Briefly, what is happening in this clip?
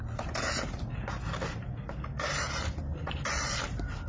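Knife blade cutting and scraping a thin white sheet in short, irregular strokes.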